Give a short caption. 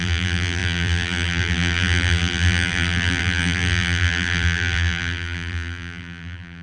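Cruiser motorcycle riding at speed: wind rushing past and the engine running underneath.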